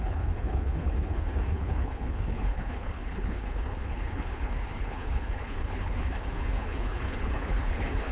Berlin, Friedhof Baumschulenweg, cemetery, ambience on an Winter Sunday early afternoon
(Sony PCM D50, DPA4060)
Berlin, Germany, 30 December 2018